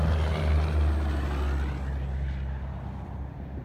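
Two semi-trucks pulling end-dump trailers passing close by at highway speed. The engine drone and tyre and wind noise swell to a peak about a second in, then fade as they go by.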